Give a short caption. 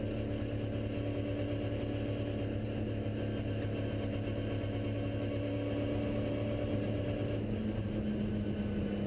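Holden Commodore V8 Supercar's V8 engine heard from inside the cockpit, running at a fairly steady, slowly falling pitch.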